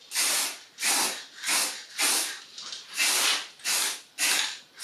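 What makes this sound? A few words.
spray can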